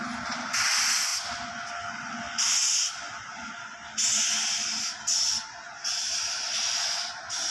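Compressed air hissing from a freight train's brake system in five sudden bursts, each lasting from about half a second to a second and a half, over a faint steady hum.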